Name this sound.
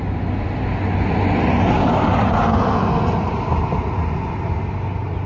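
car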